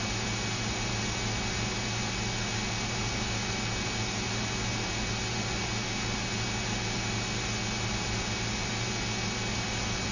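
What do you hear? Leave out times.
Steady hum and hiss with no other sound: several constant tones over an even noise that never changes in level.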